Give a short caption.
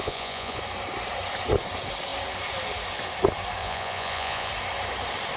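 John Deere 4430 tractor's six-cylinder turbo diesel and a Vermeer round baler running at a distance while baling alfalfa: a steady wash of engine and machine noise. Scattered sharp clicks come through it at irregular intervals.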